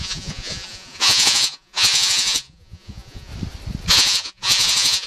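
Airsoft electric rifle (AEG) firing four short full-auto bursts, each about half a second, in two pairs; the gearbox cycles with a fast mechanical rattle.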